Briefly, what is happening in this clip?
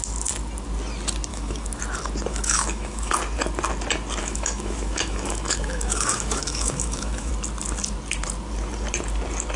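A person chewing and biting crispy breaded fried chicken strips: irregular crisp crunches and wet mouth clicks.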